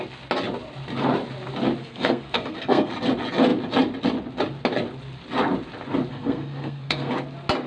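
Spatula stirring and scraping onions frying in hot oil in a metal wok, the oil sizzling, with short scraping strokes about two a second.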